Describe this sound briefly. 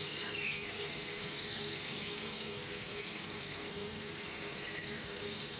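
Dawn chorus of several songbirds: dense, overlapping short chirps, trills and quick downward-sweeping notes.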